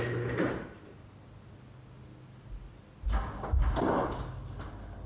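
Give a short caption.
A refrigerator door ice dispenser runs briefly, with ice cubes clattering into a glass.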